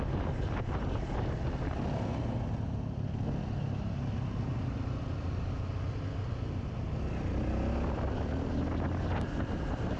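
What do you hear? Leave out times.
Honda CRF150L's single-cylinder four-stroke engine pulling under way, its pitch rising several times as the throttle is opened. Heard from on the bike with wind on the microphone.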